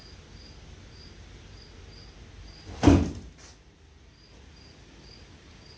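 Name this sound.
cricket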